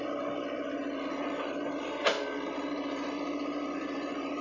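Sany SY55C mini excavator's diesel engine running steadily as the machine digs, with one sharp clank about two seconds in.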